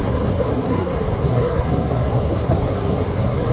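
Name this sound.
elevator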